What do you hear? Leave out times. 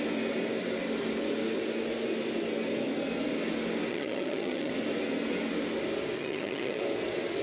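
Kirby upright vacuum running in its carpet shampoo configuration, its motor giving a steady, unbroken whine with a constant low hum as the shampoo head is worked back and forth over carpet to scrub it.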